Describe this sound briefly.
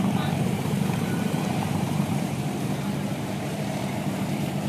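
A junk boat's engine running with a steady low drone, with the chatter of many voices over it.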